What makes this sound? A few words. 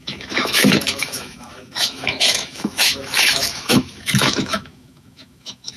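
paper rustling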